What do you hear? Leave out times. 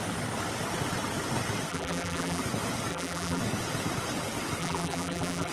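Small waterfall: water pouring steadily over a brick ledge and splashing into a pool below, a constant rushing noise.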